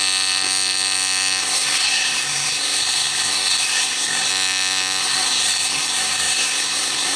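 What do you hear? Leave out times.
AC TIG welding arc on aluminum with the machine's adjustable amplitude turned off.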